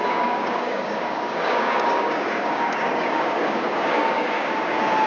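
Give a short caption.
Fuji Dream Airlines Embraer regional jet passing low overhead on its landing approach. Its twin turbofan engines give a loud, steady rushing noise with a whine that slides slowly down in pitch as it goes by.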